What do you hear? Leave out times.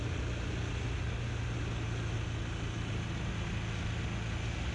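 BMW R1200GS flat-twin boxer engine running under way. Its note steps up and down in pitch a few times over a steady rush of wind and road noise.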